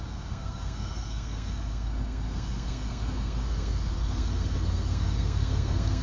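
Diesel locomotives of a CN freight train approaching at low speed: a steady low engine drone that grows slowly louder.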